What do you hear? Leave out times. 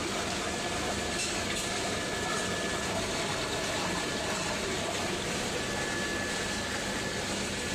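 Water rushing steadily into a combi drum filter chamber and churning its surface, with a faint steady high whine underneath.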